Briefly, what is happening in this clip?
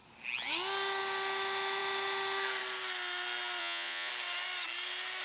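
Dremel rotary tool with a cut-off wheel running at high speed and cutting through the steel wires of remesh (welded wire concrete mesh). Its steady whine sags in pitch under load, with a hissing grind during each of several cuts.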